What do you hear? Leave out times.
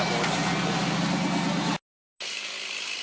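V8 engine of a CJ-5 Jeep rock crawler running steadily at low speed, a deep even hum.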